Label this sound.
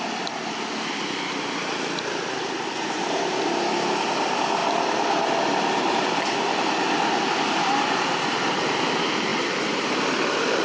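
ambience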